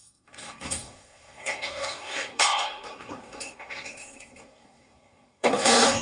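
Steel kitchen utensils clattering and clinking as they are handled on a gas stovetop. One piece rings briefly about two and a half seconds in, and there is a loud metal clatter near six seconds, as a steel ladle comes to rest on the stove.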